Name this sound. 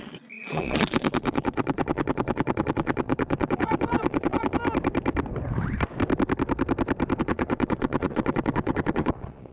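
paintball gun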